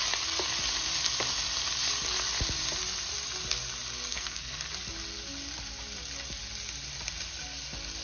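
Food sizzling in a hot pan as it is stir-fried, a steady frying hiss that eases somewhat about halfway through, with a few light clicks.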